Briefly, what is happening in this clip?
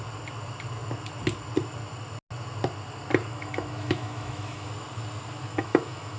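Palm oil being squeezed from a plastic bottle into a cooking pot.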